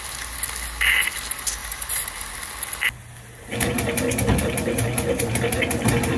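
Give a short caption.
1917 Bing toy steam engine with its boiler at almost two bar.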